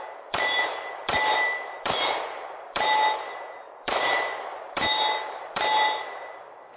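Springfield Hellcat subcompact 9mm pistol fired seven times at a steady pace, a little under a second apart, each shot followed by the ringing clang of a steel target being hit.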